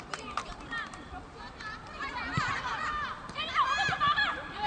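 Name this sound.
players shouting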